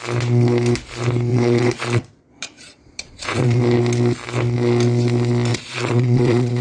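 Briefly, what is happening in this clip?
Microwave-oven-transformer Jacob's ladder arcing.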